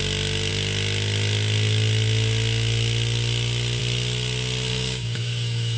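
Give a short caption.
Suzuki Van Van 200's single-cylinder engine running through a Mivv GP exhaust under load on a roller dyno. The revs climb slowly and steadily.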